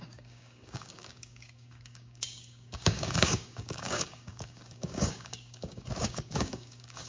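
Packing tape being torn off a cardboard shipping box: a few small clicks and rustles, then from about two and a half seconds in several short ripping pulls as the box is opened, over a faint steady low hum.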